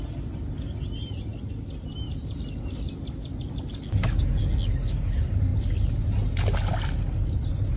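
Small birds chirping over a steady low outdoor rumble. A little under four seconds in there is a click and the rumble grows louder. Between six and seven seconds in, a hooked fish splashes briefly at the water surface as the fishing pole is lifted.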